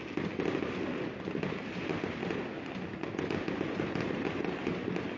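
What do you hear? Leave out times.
Fireworks display with aerial shells bursting over tall sparking fountains: a dense, continuous stream of rapid pops and crackles with no let-up.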